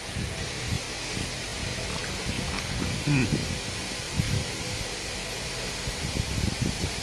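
Soft chewing and mouth sounds of someone eating, heard as scattered small low clicks over a steady background hiss, with a brief closed-mouth "hmm" of enjoyment about three seconds in.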